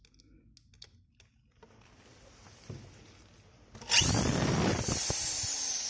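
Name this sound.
power drill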